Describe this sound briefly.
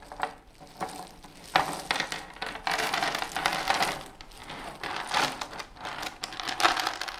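Wentworth laser-cut wooden jigsaw puzzle pieces pouring out of a cloth drawstring bag and clattering onto a wooden tabletop, a dense rattle of small wooden clicks. They come in several pours.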